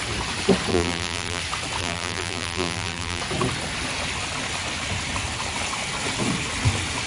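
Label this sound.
running water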